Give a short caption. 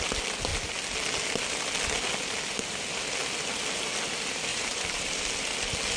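Steady rain with scattered individual drops ticking sharply on a surface.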